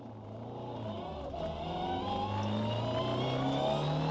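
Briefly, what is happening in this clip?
Brief silence.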